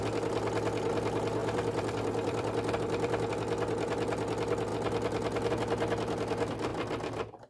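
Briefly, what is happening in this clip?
Domestic sewing machine running fast and steady, needle stitching in free-motion thread painting.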